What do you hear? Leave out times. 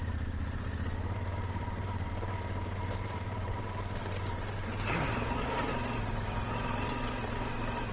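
Yamaha Super Ténéré adventure motorcycle under way on a dirt track. Its parallel-twin engine runs steadily, and the engine note shifts a few times with throttle and gear changes.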